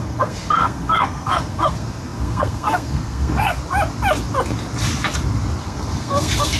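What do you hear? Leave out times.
Newborn beagle puppy whimpering.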